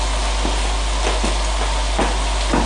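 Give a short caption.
Food sizzling in a frying pan on a gas hob, with a steady low hum underneath and scattered light clicks of a utensil against the pan and plate.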